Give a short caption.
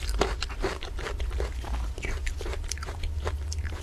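Close-miked eating: biting, chewing and crunching on braised chicken pieces, with many wet smacks and clicks of the mouth.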